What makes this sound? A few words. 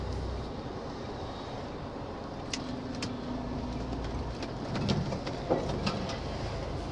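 truck engine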